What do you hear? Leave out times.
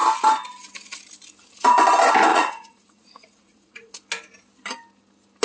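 Stainless steel cooking pot and metal utensils clanking.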